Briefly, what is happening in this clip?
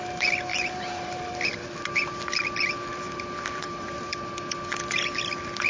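Small hand tools and plastic and metal parts of an Arrma Mojave RC truck clicking, tapping and rattling as the truck is taken apart on a workbench, over a faint steady whine.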